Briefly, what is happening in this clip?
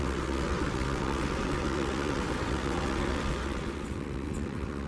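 Steady airport ambience: a low rumble with an even hiss and a faint steady whine.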